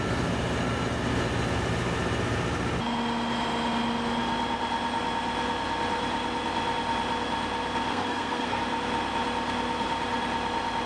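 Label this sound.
engine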